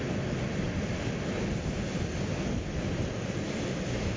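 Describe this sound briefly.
Long freight train of tank wagons rolling past on a curve, a loud steady rumble of wheels on rail.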